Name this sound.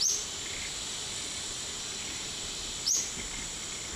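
bird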